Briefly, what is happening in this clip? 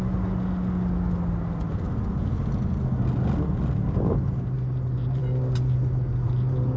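Car engine heard from inside the cabin while driving.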